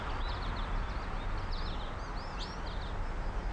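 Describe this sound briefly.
Small songbirds chirping and twittering in quick, repeated runs of short notes, over a steady low rumble and hiss.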